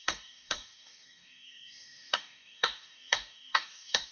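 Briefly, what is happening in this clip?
Hammering at the joint of a wooden pole ladder.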